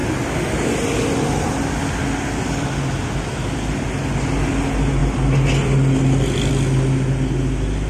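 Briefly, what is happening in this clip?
Heavy diesel trucks and motorcycles passing close by on a highway, engines running with tyre noise.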